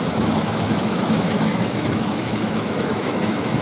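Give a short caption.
Hornby Dublo 3-rail model trains running over loose-laid tinplate track, a steady mechanical running noise of wheels and motors on the metal rails.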